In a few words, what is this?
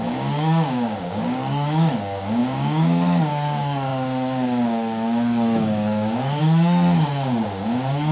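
chainsaw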